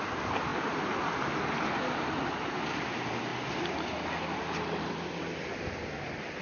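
Steady rush of fast, turbulent river water pouring through a sluice gate.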